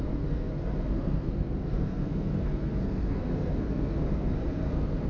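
Boeing 737-700's CFM56 turbofan engines at idle thrust while the airliner taxis, heard from inside the cabin as a steady, even noise with most of its weight low down.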